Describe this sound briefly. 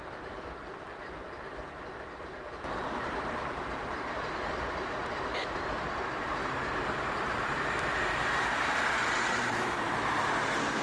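GE diesel-electric freight locomotives standing on a steel girder railroad overpass, their engines running steadily at idle. The level swells and drops a few times.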